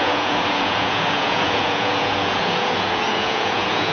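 Large stadium crowd cheering steadily after the home team's extra-base hit, a dense even roar with no single voice standing out.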